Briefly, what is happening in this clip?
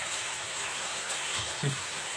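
Water from a twin-tub washing machine gushing steadily out of its drain hose onto a tiled floor.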